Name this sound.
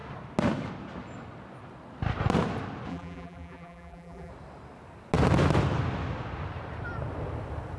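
fireworks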